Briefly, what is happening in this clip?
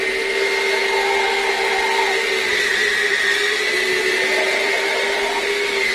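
Yonanas frozen-dessert maker's motor whining steadily as frozen bananas and berries are pushed down its chute with the plunger, its pitch dipping briefly now and then.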